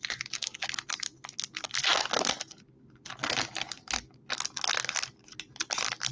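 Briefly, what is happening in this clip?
A Pokémon booster pack's foil wrapper crinkling as it is torn open and handled, in a run of crackly bursts.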